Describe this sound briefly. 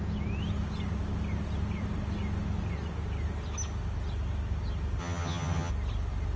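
Steady low outdoor rumble.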